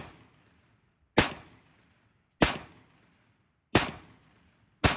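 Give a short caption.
San Tan Tactical STT-15, an AR-15-pattern rifle chambered in .223 Wylde, fired in slow semi-automatic fire.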